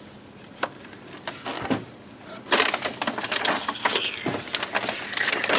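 Paper and packaging rustling and crinkling as items are handled and rummaged through, starting about two seconds in after a quiet stretch with a single click.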